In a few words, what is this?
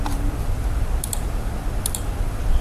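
mouse clicks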